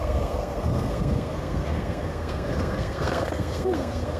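Steady low rumble of skate wheels rolling over street paving. A brief rushing noise comes about three seconds in, then a short falling squeak.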